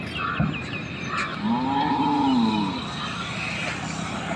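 A cow mooing once: a single long call that rises and then falls in pitch, starting about one and a half seconds in. A few quick high bird chirps come near the start, with one sharp thump just before the moo.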